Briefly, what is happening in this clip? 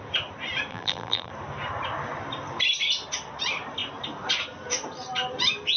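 Long-tailed shrike (cendet), a local bird just beginning to sing, giving a run of short, harsh chirps and squawks.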